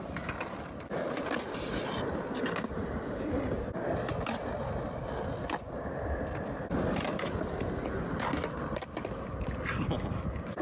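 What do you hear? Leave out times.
Skateboard wheels rolling on concrete, with repeated sharp clacks of the tail popping, the board hitting the concrete ledge and landing, and scrapes of the board on the ledge as tricks are tried over and over.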